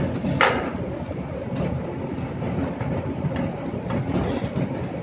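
Chopped onions frying in oil in a nonstick pan over a gas flame: a steady sizzle with a low rumble, broken by a few sharp knocks of the stirring spoon against the pan, the loudest about half a second in.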